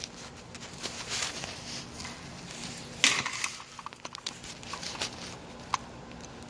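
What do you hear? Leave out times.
Scattered soft knocks, clicks and rustles of someone moving about and handling a phone, over a faint steady hum.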